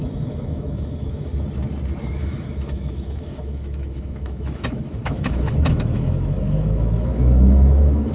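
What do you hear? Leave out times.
Car engine and road noise heard from inside the cabin while driving through town, the engine note rising and swelling several times as the car picks up speed, with a few sharp clicks.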